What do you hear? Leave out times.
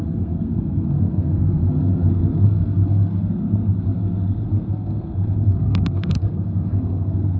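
Steady low rumble of a vehicle's engine and tyres on the road while driving, heard from inside the cabin.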